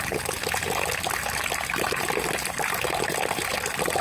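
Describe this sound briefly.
Steady rain falling, with many close raindrops ticking as they hit.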